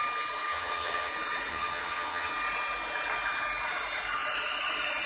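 Steady workbench room hiss with a faint, constant high-pitched whine running through it. About four and a half seconds in there is a soft bump of handling noise as the camera moves.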